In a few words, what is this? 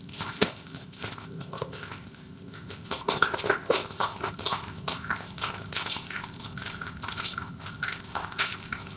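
soap lather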